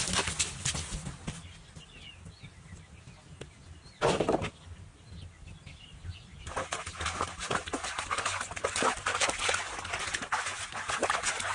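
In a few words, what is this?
bamboo poles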